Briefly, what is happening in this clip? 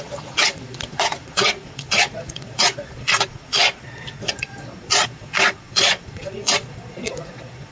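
A spoon knocking against the metal wok as a sauce with vegetables is stirred.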